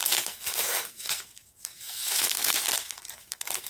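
Small zip-lock plastic bags of round diamond painting drills crinkling as they are handled and turned, in several bursts with short pauses between them.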